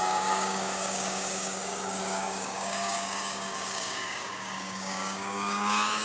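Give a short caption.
Graupner Kadett RC plane's brushless electric motor and propeller whining in flight, the pitch sliding up and down as the plane passes.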